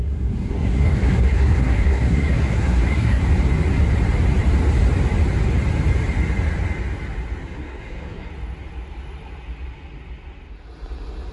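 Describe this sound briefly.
N700S Shinkansen train passing at speed.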